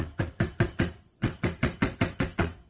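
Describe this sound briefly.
Small hammer tapping a steel chisel into split gombong bamboo: a few single taps.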